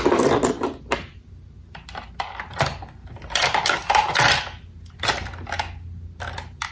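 Makeup brushes being handled and cleaned by hand: irregular light clicks of brush handles knocking together, with short rustling, scrubbing bursts, the loudest about three and a half to four and a half seconds in.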